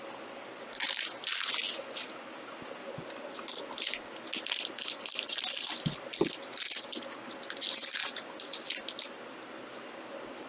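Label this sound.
card wrapper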